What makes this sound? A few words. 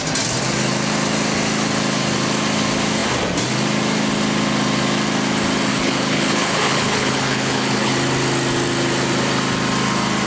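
riding mower engine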